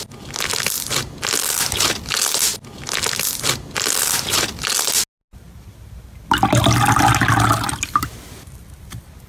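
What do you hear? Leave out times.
Slime being worked by hand.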